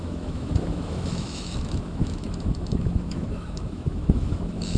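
Wind buffeting the microphone over the steady low hum of a trolling boat's engine, with two short bursts of hiss, about a second in and near the end.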